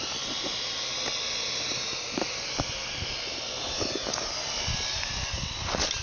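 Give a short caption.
Small quadcopter drone's rotors whining steadily as it flies low over the ground.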